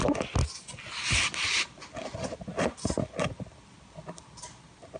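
Akita Inu puppy chewing a piece of apple, crunching it in a run of short crackly bites over the first few seconds, then quieter.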